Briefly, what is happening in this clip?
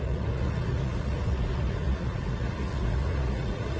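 Roar of a large tornado.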